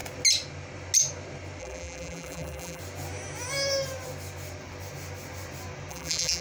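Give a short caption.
Caged lovebirds calling.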